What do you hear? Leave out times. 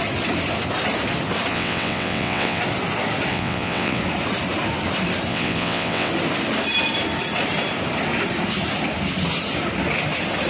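Freight train of covered hopper wagons rolling past, steel wheels clattering over the rail diamond crossing, with a few brief high wheel squeals.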